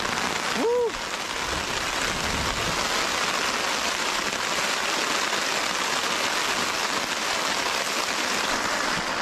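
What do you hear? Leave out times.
Heavy rain mixed with marble-size hail pelting down, a dense steady hiss.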